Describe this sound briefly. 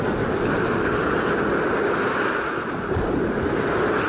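Rough sea surf breaking on the shore and crashing against rocks.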